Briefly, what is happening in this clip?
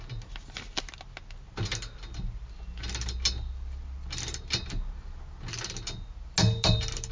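Socket ratchet wrench clicking in bursts of quick strokes as a roll-cage mounting bolt is tightened.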